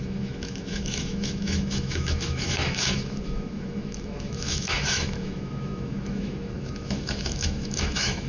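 Serrated knife sawing through a spiny gourd and knocking on the cutting board, with sharp taps in pairs about two and a half seconds in, about four and a half seconds in and near the end. A faint steady hum runs underneath.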